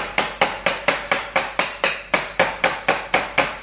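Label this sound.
hand tools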